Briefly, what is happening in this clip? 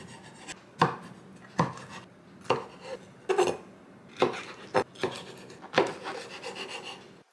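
Chef's knife chopping through fresh wood ear mushrooms onto a wooden cutting board.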